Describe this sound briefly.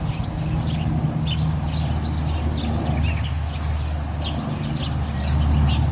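Small birds chirping in many quick, short notes all the way through, over a low rumble that swells and eases.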